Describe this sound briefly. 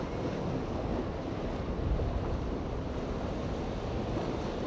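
Ocean waves breaking and surf washing through an inlet, with wind buffeting the microphone. A faint low drone of boat engines runs under the surf.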